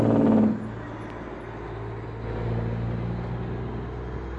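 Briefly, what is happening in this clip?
Flatbed semi-truck passing close by.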